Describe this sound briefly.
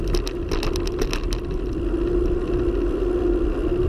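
Wind rushing over the camera and the mountain bike's tyres humming on asphalt during a fast downhill run.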